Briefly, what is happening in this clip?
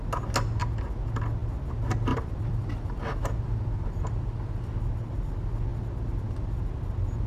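Light clicks and knocks from small metal jig parts being handled and set down on a metal base plate.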